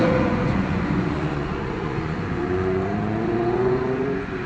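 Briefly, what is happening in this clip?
Road traffic: cars and trucks passing with steady tyre and engine noise.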